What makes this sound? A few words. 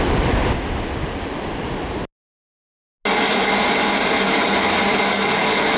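static noise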